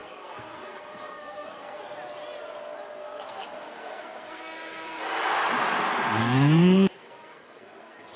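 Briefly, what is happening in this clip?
Basketball game in an arena: low crowd ambience with a ball bouncing faintly on the hardwood.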